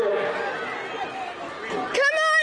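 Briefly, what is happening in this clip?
Crowd murmuring.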